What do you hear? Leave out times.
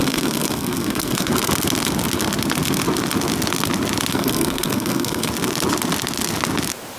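Dry leaves and twigs catching fire: crackling and popping that grows denser and louder as flames take hold, under a rising rush of burning.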